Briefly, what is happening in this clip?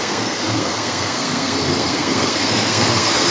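Model trains running on a layout.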